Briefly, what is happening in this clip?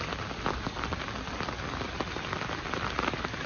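Steady rain falling, with many individual drops ticking sharply on nearby surfaces.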